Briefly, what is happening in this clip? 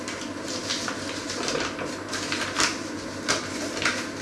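Paper bag rustling and crinkling in short irregular bursts as it is handled and opened.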